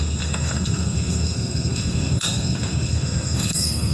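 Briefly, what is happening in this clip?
Crickets chirping steadily.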